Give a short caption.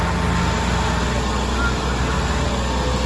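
Engines of a mobile crane and a log bronc boat running in a steady low drone.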